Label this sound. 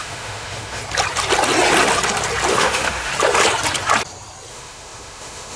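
water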